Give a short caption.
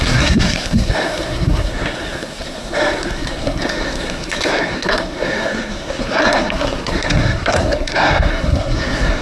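Mountain bike riding down a rough, rutted dirt trail: irregular knocks and rattles from the bike over bumps.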